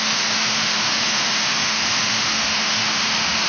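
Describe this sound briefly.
Water rushing steadily over a mill dam spillway, an even roar with no breaks, with a steady low hum underneath.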